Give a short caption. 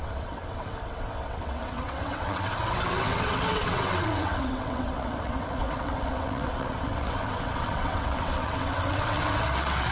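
StuG III G assault gun's engine and tracks running as it drives. The engine pitch rises and falls several times.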